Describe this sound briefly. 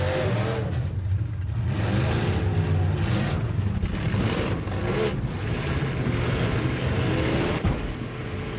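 A demolition derby car's rear-mounted V8 engine, heard from inside the car, running loud and revving up and down again and again. It drops off briefly a couple of times as the throttle comes off.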